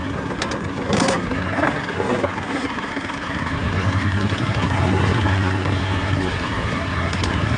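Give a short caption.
Engine of a small off-road vehicle running as it drives over a dirt track.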